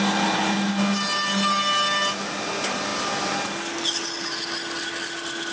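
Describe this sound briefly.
Woodworking machines running: a steady motor hum with stretches of wood being cut and fed through. The sound changes abruptly a few times as one machine gives way to another.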